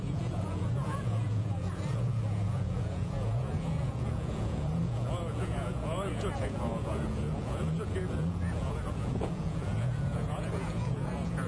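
A pack of banger racing cars' engines running and revving as they race round the track, their pitches rising and falling. People's voices run over them throughout.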